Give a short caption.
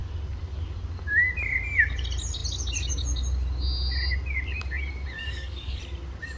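Songbirds singing and calling: many short chirps and whistled glides with quick trills, often overlapping.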